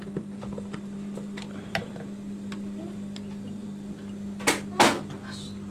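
Screwdriver tightening the mounting screw of a sewing machine binder attachment: scattered light metal clicks, then two loud knocks near the end, over a steady low hum.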